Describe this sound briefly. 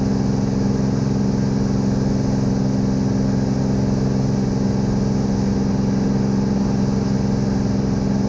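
Cirrus SR22's six-cylinder piston engine and propeller droning steadily at climb power, heard inside the cabin.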